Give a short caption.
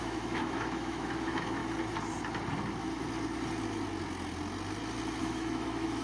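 Caterpillar 312BL excavator's diesel engine running steadily, with occasional short knocks and clunks from the machine working.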